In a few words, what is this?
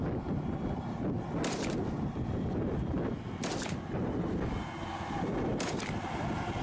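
rifle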